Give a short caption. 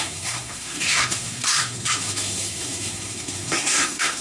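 A spoon stirring and scraping chopped greens in a metal pan, with sharp clinks of the spoon against the pan.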